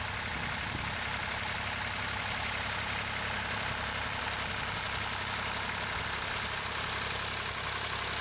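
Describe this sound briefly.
Massey Ferguson tractor engine running steadily at low speed while pulling a seed drill across tilled ground.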